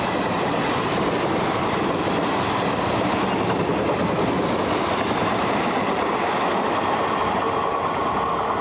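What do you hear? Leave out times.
Indian Railways passenger coaches passing close at speed: a loud, steady rush and rattle of wheels on rail that holds at the same level throughout.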